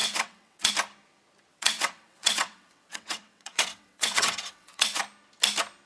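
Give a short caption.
Typewriter keys being struck one at a time at a slow, uneven pace, each stroke a sharp clack of the type hitting the paper.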